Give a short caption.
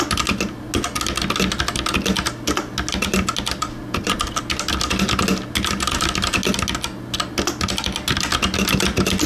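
Royal Kludge RK61 mechanical keyboard with its stock ABS shine-through keycaps being typed on fast, a dense run of key clicks and clacks.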